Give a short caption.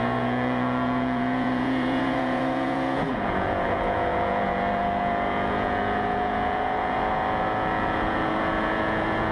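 Race car engine heard from inside the cockpit, running hard under load: its pitch climbs slowly as it pulls through the revs and drops sharply several times at gear changes.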